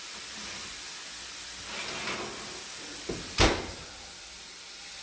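Oven door swung shut with one sharp clack about three and a half seconds in, just after a lighter knock, over the steady hiss of food frying in a pan on the stove.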